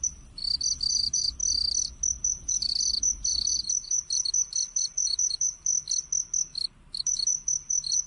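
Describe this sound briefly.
Field cricket chirping.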